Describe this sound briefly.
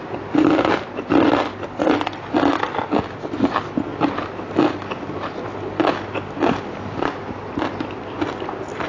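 Close-miked eating: crisp crunching bites and chewing of shredded papaya salad and raw green vegetables.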